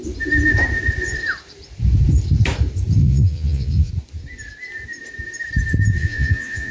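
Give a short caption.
A pigeon fancier whistling to call racing pigeons down to the loft, with pigeons cooing.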